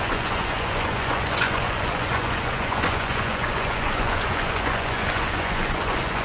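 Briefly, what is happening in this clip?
Heavy rain pouring steadily: a dense, even hiss with many scattered sharp taps of single drops striking close by.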